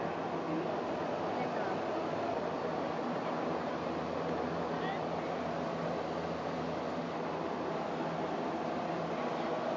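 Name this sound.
background chatter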